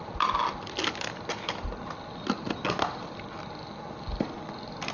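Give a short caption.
Crinkling and rustling of a plastic bag of coffee powder being handled, in scattered bursts.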